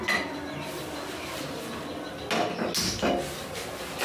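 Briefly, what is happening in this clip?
Five or so sharp knocks and clinks of metal cookware and utensils being handled at a gas stove, spread out with short pauses between.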